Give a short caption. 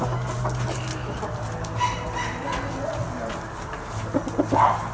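Chickens clucking in a coop.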